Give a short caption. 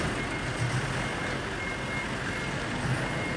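A vehicle's reversing alarm sounding a repeating high beep over steady vehicle and outdoor noise.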